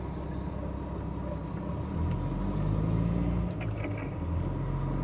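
Semi truck's diesel engine heard from inside the cab as the truck pulls away and turns. The engine note climbs about one and a half seconds in, dips briefly near the middle, then picks up again.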